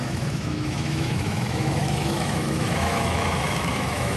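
V8 engines of demolition derby cars running together in a steady, loud mix.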